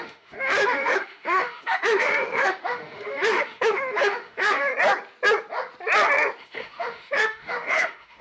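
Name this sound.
dog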